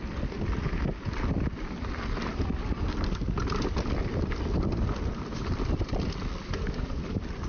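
Mountain bike tyres rolling fast over a dry dirt trail, with wind buffeting the microphone and frequent short rattles and knocks from the bike over bumps.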